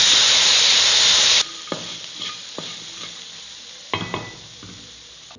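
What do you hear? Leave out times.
Peanuts, green chillies, shallots and garlic frying in oil in a brass kadai, with a spatula scraping and stirring through them.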